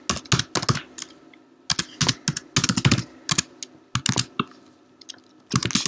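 Typing on a computer keyboard: irregular runs of key clicks broken by short pauses.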